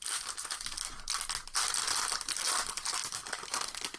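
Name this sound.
card wrapper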